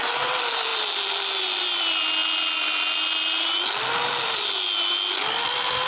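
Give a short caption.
Angle grinder grinding the edge of a cast aluminium dagger blank: a steady grinding hiss over the motor's whine, which sags in pitch again and again as the disc is pressed into the metal and climbs back when the pressure eases.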